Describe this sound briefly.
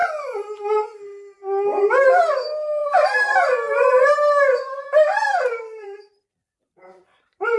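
Alaskan malamutes howling: long, wavering howls in four bouts with short breaks between them.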